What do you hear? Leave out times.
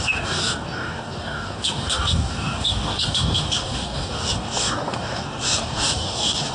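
Many birds chirping and calling, a steady scatter of short high calls, with a few low thumps on the microphone.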